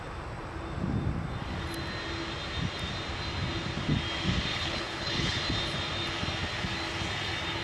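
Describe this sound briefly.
Airbus A330's twin turbofan engines running as the airliner rolls past close by.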